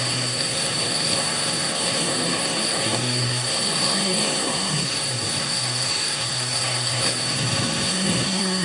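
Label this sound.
milling machine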